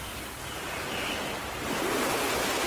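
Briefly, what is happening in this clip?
Small sea waves washing onto a beach.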